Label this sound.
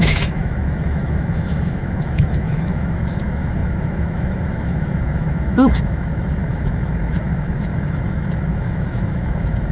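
room noise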